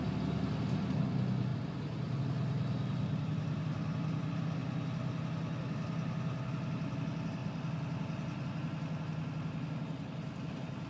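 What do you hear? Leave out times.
Cabin noise inside a city public-transport vehicle.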